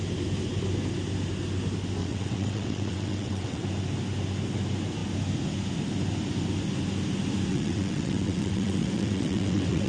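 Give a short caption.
Paddy cleaning machine running steadily: a continuous low mechanical hum with a dense rattle of the machine and of the paddy grain passing through it.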